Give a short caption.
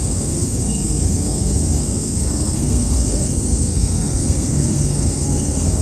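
Steady, unbroken drone of cicadas in summer, over a low background rumble of outdoor ambience.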